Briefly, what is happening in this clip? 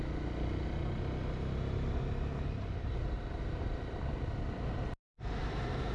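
Honda CB300R's single-cylinder engine running while riding, with a steady engine hum.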